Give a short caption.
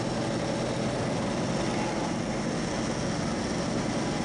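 Horizontal band resaw running steadily, its motor and feed rollers going as a timber slab is fed through and sawn.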